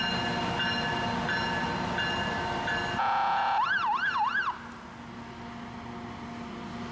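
LORAM rail grinder's warning sirens: a pulsing warning tone repeats a little under twice a second. About three seconds in it switches to a steady tone, then to a fast up-and-down siren wail that stops about a second and a half later. The machine's engine keeps running underneath.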